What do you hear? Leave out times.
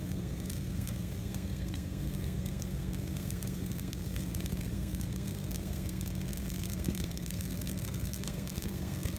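Burn pile of interior live oak branches crackling, with many small sharp pops throughout, over a steady low hum.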